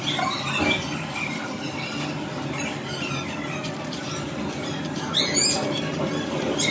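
Hands rubbing and pressing chicken pieces into crushed crumbs on a steel plate: soft rustling and crunching, with two brief louder crackly rustles near the end. Faint high chirps sound now and then in the background.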